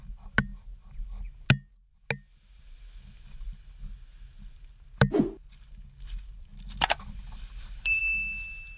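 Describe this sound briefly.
Scuba gear clinking and knocking as divers walk with it: a handful of sharp knocks, some ringing briefly like metal, over a low steady rumble.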